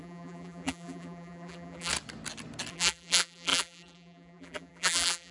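Cordless impact driver with a deep-well socket firing in about five short hammering bursts, the last the longest, as it runs down the set screw that holds the PTO shift lever. A few sharp clicks of the socket and tool being handled come first.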